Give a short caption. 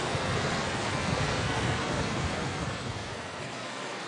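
Shallow river rushing over rocks.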